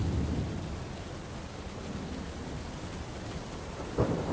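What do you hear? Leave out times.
Steady rain falling on forest foliage, an even hiss with no break.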